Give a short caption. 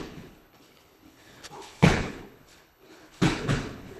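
Boxing gloves punching a Title 3-in-1 wall-mount heavy bag.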